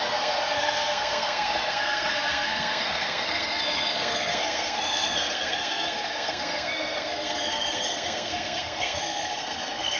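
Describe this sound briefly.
Model passenger train running along the layout track: a steady running hum and rumble from the locomotives and wheels.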